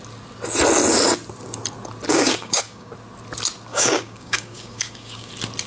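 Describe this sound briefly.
Raw red prawns being shelled and eaten close to a clip-on microphone.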